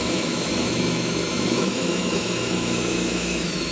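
Power drill spinning a hole saw through the veneered plywood top of an old dresser, a steady motor whine with the grinding of the cut. The pitch rises a little partway through and dips near the end.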